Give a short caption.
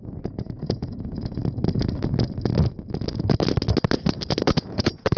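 Phone rattling and clattering loosely in a wire bicycle basket as the bike is ridden, with low wind rumble on the microphone.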